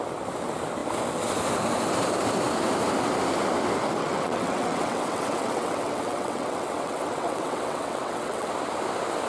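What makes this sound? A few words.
ocean waves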